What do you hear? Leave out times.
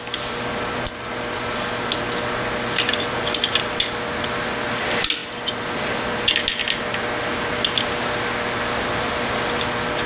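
Irregular small metal clicks and taps from a pick and hemostat forceps working the brush springs and carbon brushes of a Ford long-shaft electric motor as the brushes are refitted, some coming in quick clusters, over a steady faint background hum.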